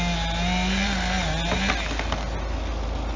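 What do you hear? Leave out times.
Gas chainsaw cutting fir wood, running at high revs in two long stretches, its pitch sagging and recovering as the chain bites, over a steady low engine hum.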